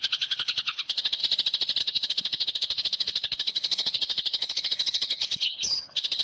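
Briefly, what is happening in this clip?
Sparrows giving rapid, dense strings of sharp chirps, the agitated calling of fighting sparrows.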